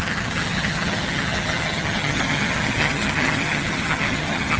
Sound effects > Vehicles
Car driving in Tampere. Recorded with iphone in fall, humid weather.
field-recording, auto, car, city, traffic, street